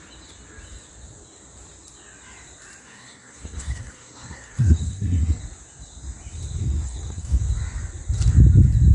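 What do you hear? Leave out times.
Forest ambience: scattered bird calls over a steady high insect drone.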